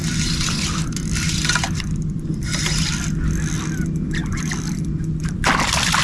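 Water lapping and sloshing with wind noise on the microphone, over a steady low hum; the sound grows louder and fuller about five seconds in.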